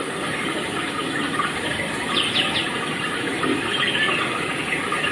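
Steady rain falling and splashing, with a few brief high bird chirps about two and a half seconds in and again near the end.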